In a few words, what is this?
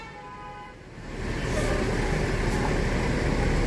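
bus horn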